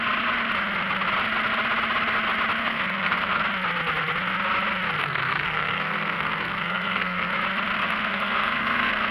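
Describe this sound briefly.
A short beep.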